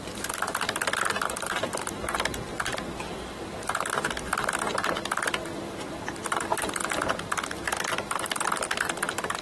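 Typing on a computer keyboard: quick runs of light key clicks, about five bursts of a second or so each, with short pauses between them.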